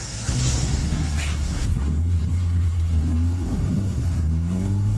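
Rock-crawler engine working at low revs, its pitch rising and falling several times as the throttle is worked, starting about half a second in after a short hiss.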